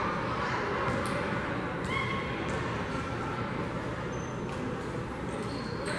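Spectators chattering in a gymnasium, a steady murmur with a few brief high squeaks; the crowd noise swells about five and a half seconds in, as the free throw goes up.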